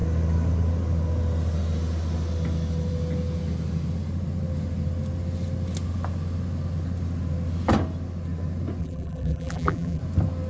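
Komatsu PC210 hydraulic excavator's diesel engine running steadily in deep mud, with a thin steady whine above the low drone. A single sharp knock comes about seven and a half seconds in, with lighter clicks near the end.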